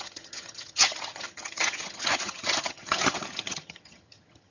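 Foil wrapper of a Panini trading-card sachet being torn open and crinkled by hand, with a sharp rip about a second in followed by irregular crinkling.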